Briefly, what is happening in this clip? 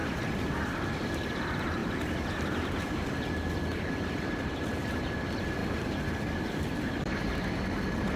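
Fieldfares calling.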